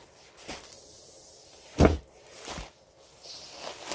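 A handful of short knocks and faint rustling as a rolled diamond painting canvas is unrolled and handled, the loudest knock about two seconds in.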